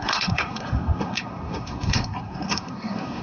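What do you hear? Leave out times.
Scattered small metallic clicks and light rattles as a bolt is worked loose from the EGR valve with a small thumbwheel ratchet. The taps are irregular, with some louder single clicks among them.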